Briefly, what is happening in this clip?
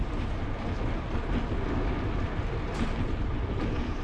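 Steady wind noise buffeting the microphone of a bicycle-mounted camera while riding, with tyre noise on the pavement and street traffic alongside.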